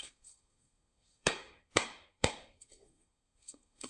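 A deck of tarot cards being shuffled by hand: a series of sharp card snaps and clicks, with three louder snaps about half a second apart in the middle.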